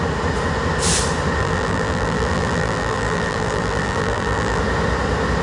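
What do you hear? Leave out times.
Two CSX GE AC44CW diesel-electric locomotives, each with a 16-cylinder GE diesel engine, running under power as they move slowly past at close range.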